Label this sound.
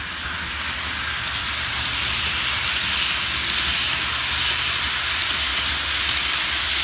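model train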